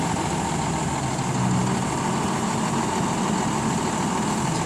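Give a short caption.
Engine of a 2011 American LaFrance Condor side-load garbage truck running while its hydraulic automated arm lifts, dumps over the hopper and lowers.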